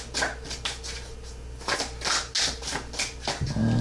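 Tarot deck being shuffled by hand: a run of short card flicks and riffles.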